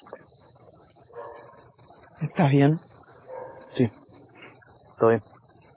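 Crickets chirping steadily, with three short, loud vocal sounds from a person about two and a half, three and a half and five seconds in; these vocal sounds are the loudest events.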